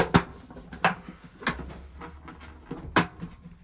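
Plastic element cover being snapped back onto an electric water heater cylinder by hand: a few sharp plastic clicks and knocks, two close together at the start, then single ones about a second in, about one and a half seconds in and about three seconds in.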